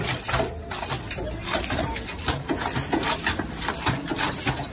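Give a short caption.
Mountain bike hopping up stone steps on its back wheel: irregular knocks and rattles as the wheel lands on each step, mixed with the ticking of the rear hub's freewheel.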